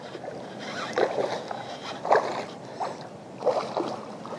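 A hooked largemouth bass thrashing and splashing at the water's surface during the fight, several short, irregular splashes.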